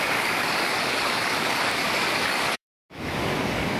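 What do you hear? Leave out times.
Floodwater pouring over a concrete dam spillway and weir, a steady rush of falling and flowing water.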